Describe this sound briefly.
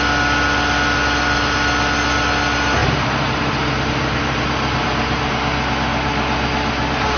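Hydraulic system of a Palfinger PK7.001 knuckleboom crane running with a steady mechanical hum while the extension boom is retracted and the crane folded for stowing.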